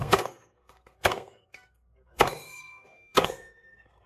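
Glock 17 9mm pistol firing about five shots at uneven intervals, the later ones followed by steel targets ringing.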